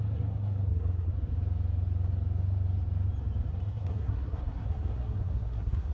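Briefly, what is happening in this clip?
Polaris General XP 4 side-by-side's engine running steadily under way, a low continuous drone.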